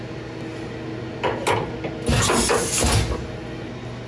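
A steel tool holder handled in a tool-holder rack: a few light metallic clicks, then a louder rough sliding clatter lasting about a second, over a steady low hum of shop machinery.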